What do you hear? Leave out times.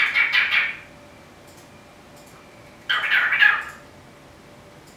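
Cockatiel chattering in four short bursts of calls with pauses between them.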